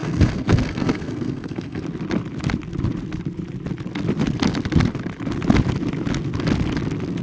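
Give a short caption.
Loud, continuous rumble with frequent irregular knocks and jolts from a ride over a bumpy forest dirt track, with wind buffeting the microphone.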